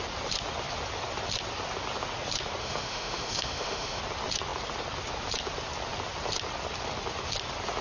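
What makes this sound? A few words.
clock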